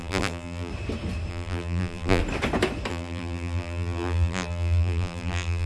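Steady low rumble with scattered sharp knocks and clatter, like the inside of a vehicle or transit car; a faint steady whine sits above it.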